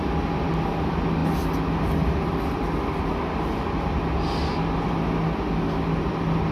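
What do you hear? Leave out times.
Light-rail tram running along street track, heard from the driver's cab: a steady low motor hum over the rumble of wheels on rail.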